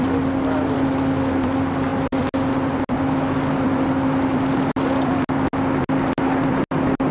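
Boat engine running steadily, a loud even drone with a strong hum over rushing noise. The sound cuts out for split seconds about a dozen times.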